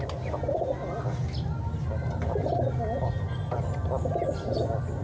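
Pigeons cooing: several low coos that come a second or two apart.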